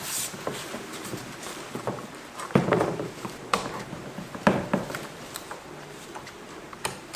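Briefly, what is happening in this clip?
Small metal bar clamps and spring clamps being set and tightened along a fibreglass mould flange against wooden battens: irregular clacks, knocks and short scrapes of metal and wood.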